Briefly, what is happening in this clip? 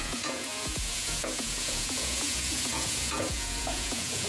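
Chopped onions sizzling in hot oil in a nonstick pot, stirred with a spatula that scrapes and knocks against the pan at irregular moments.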